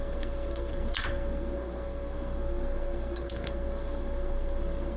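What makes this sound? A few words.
keyboard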